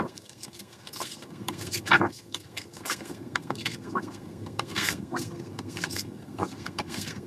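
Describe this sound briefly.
Pages of a glossy photo book being turned by hand: faint paper rubbing and rustling, with soft flicks as pages turn over.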